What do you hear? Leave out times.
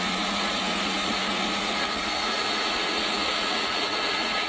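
Honda CBR650R's inline-four engine running at a steady pace under riding wind noise.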